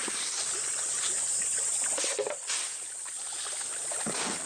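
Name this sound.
fish splashing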